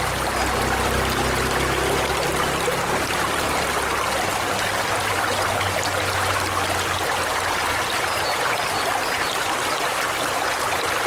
wermelskirchen, kellerstraße: eschbach - the city, the country & me: eschbach creek
the city, the country & me: may 7, 2011
Wermelskirchen, Germany, 7 May 2011, ~13:00